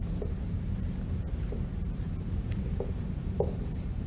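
Dry-erase marker writing on a whiteboard: a few short, faint squeaks and taps as the strokes of characters are drawn, the strongest near the end, over a low steady room hum.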